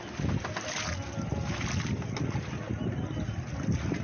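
Wind buffeting the microphone in an uneven, gusty rumble over open sea water, with faint voices in the distance.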